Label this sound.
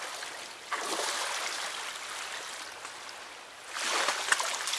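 river waves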